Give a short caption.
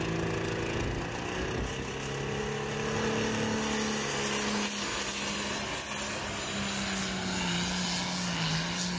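A pulling tractor's engine running hard under load as it drags the weight-transfer sled down the dirt track, its pitch rising and falling.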